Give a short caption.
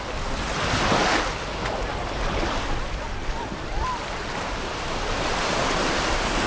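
Small ocean waves breaking and washing up a sandy shore.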